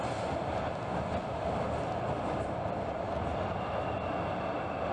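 Inside the passenger car of an MTR South Island Line S-Train (China-built), running at steady speed: a constant rumble and rush of wheels and air. A faint high steady tone joins about three and a half seconds in.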